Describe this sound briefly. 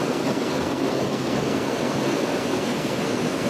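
Steady drone of an aircraft engine with wind rushing past, heard from inside the aircraft's cabin.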